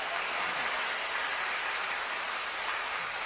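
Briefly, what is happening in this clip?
Audience applauding in a concert hall.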